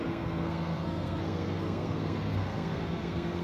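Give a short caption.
Steady low mechanical drone with a constant hum, engine or machinery noise from the surroundings.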